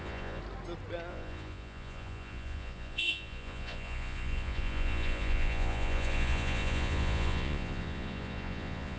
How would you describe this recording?
We had been visiting “Jah Army”, a local youths group in Kibera with Ras Jahil from Pamoja FM, and Gas Fyatu from Rhyme FM; walking back now through narrow alley-ways and along market stalls towards Pamaja studio….